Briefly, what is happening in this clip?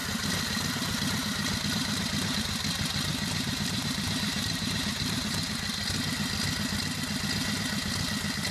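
1915 Harley-Davidson board-track racer engine running steadily on a test bench, its belt drive turning a large pulley. It fires in a rapid, even beat, with a steady high whine over it.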